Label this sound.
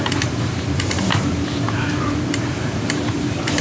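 clicks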